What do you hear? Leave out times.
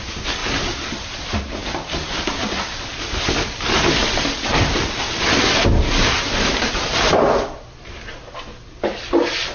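Cardboard box flaps and styrofoam packing being handled and pulled out of a subwoofer's shipping box: steady rustling and scraping, with several knocks and thumps.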